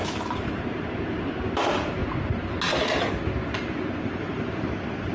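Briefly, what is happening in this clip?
Water poured in a thin stream into a kadai of coconut-based green peas kurma.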